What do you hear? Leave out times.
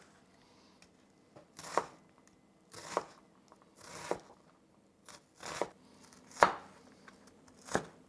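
Chef's knife cutting an onion on a wooden cutting board.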